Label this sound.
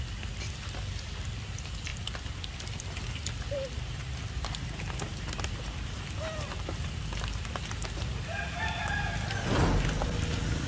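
rooster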